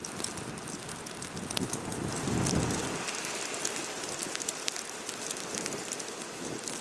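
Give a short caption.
Blizzard wind blowing across the microphone.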